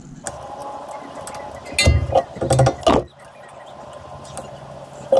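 Light metallic clicks of needle-nose pliers handling a steel cotter pin in a castle nut on a tie-rod end, over a faint steady hum. A few short voice sounds come about one and a half to two and a half seconds in.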